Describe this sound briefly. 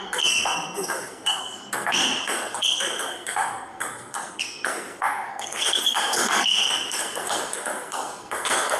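Table tennis ball struck back and forth by rubber-faced paddles and bouncing on a Donic table in a rally.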